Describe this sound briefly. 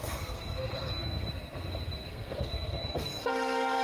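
Indian Railways passenger train running round curves and over points, its wheels crackling and squealing against the rails under a steady high squeal and running rumble.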